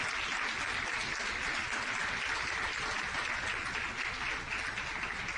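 Audience and panel applauding: dense, steady clapping that fades away toward the end.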